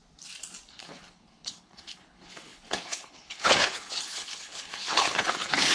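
Paper mailing envelope being handled and opened, crinkling and rustling in short bursts that grow fuller and louder in the second half.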